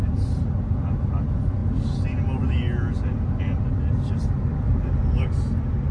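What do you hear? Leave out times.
Cabin drone of a C7 Corvette Z06's supercharged 6.2-litre V8 and road noise while cruising at about 55 mph.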